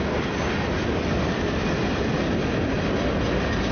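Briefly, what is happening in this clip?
Freight train cars rolling past at close range: a steady noise of steel wheels running on the rails.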